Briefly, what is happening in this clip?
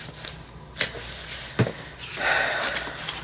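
Paper sticker sheets and planner pages being handled as stickers are peeled off and pressed down: scattered light clicks and taps.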